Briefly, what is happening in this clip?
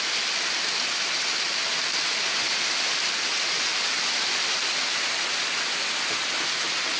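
Heavy rain falling in a steady, even hiss.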